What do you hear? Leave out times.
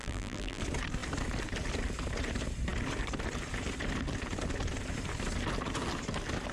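Nukeproof Dissent 290RS mountain bike ridden fast down a rough dirt and rock trail: tyres rolling and crunching over the ground and the bike clattering over bumps, with wind rumbling on the camera microphone.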